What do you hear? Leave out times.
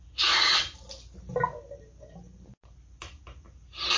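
Bathroom waterfall faucet running in two short bursts as its lever is opened and closed.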